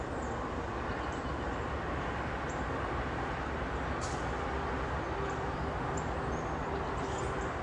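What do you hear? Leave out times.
Two GE diesel-electric locomotives running light with no train behind them, approaching from a distance: a steady low diesel rumble.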